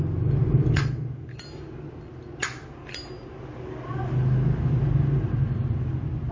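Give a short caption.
Several sharp metallic clicks and clinks as a brass Zippo lighter is handled in the hand.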